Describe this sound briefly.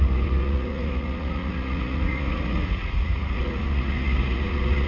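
BMW car accelerating, heard from inside the cabin.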